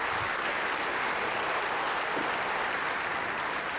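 Large audience applauding steadily, beginning to die down near the end.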